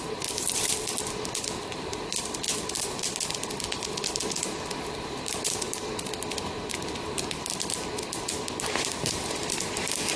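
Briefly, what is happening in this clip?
Small wood campfire crackling, with frequent irregular sharp pops and snaps.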